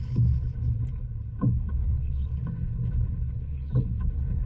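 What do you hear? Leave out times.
Boat engine running steadily, a low hum with irregular short knocks over it.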